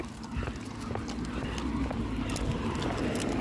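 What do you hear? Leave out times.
Dog claws and a walker's footsteps tapping irregularly on stone paving as two Patterdale terriers walk on leads.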